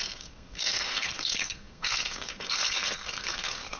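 Loose plastic building bricks clattering and clinking as hands stir and sweep through a heap of them, with two brief pauses, about half a second in and just before two seconds in.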